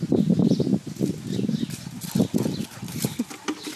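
Stabij dogs playing: low, rough growling noises and scuffling on brick paving, densest in the first second, then scattered short thuds.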